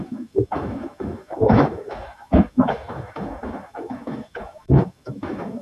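Kicks landing on free-standing heavy bags: two louder thuds about three seconds apart, with fainter knocks of other strikes between them.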